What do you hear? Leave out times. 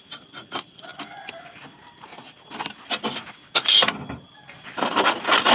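Small steel pieces and a steel rule being handled on a steel workbench: about a dozen short metallic clinks and scrapes, spaced irregularly with quiet gaps between them.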